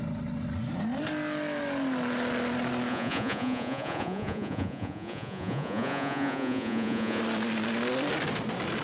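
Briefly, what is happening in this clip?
Nissan GT-R drag car's twin-turbo V6 holding a steady drone at the starting line.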